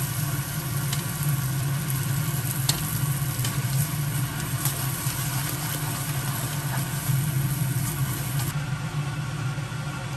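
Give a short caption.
Food sizzling in a frying pan, with scattered sharp crackles over a steady low hum.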